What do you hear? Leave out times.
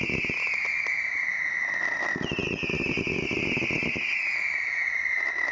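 Fireworks display finale fired at close range.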